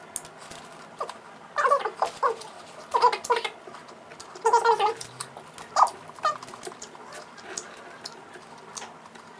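Close-up eating sounds: chewing and lip-smacking in short clusters, the loudest about one and a half, three and four and a half seconds in, with light clicks and crinkles from fingers pressing rice on aluminium foil.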